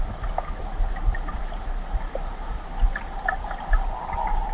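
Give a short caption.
Underwater ambience picked up through a camera housing in murky river water.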